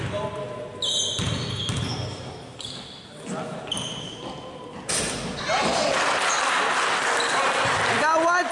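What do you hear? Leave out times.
Basketball bouncing on a hardwood gym floor among echoing players' voices and short sneaker squeaks.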